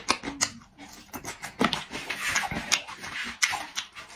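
Close-miked eating sounds: wet chewing and mouth smacking with many short sharp clicks, as a man eats a chunk of cooked meat.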